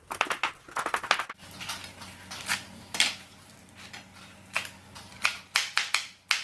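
A large kitchen knife chopping fresh herb leaves on a white plastic cutting board: quick runs of blade strikes on the board, thinning to a few slower, quieter cuts in the middle before a fast run picks up again about five seconds in.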